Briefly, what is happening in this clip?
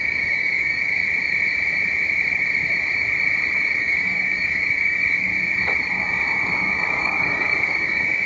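Crickets and other night insects trilling faintly: a steady, unbroken high trill, with quick, very high ticks scattered irregularly over it.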